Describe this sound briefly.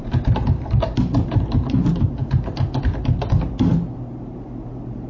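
Computer keyboard typing.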